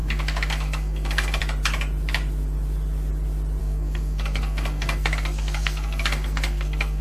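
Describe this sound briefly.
Typing on an Acorn Electron's keyboard: rapid, irregular key clicks as a command line is entered. A steady low electrical hum runs under it.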